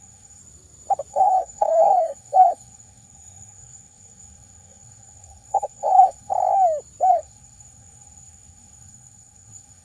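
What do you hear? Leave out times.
Spotted dove cooing softly.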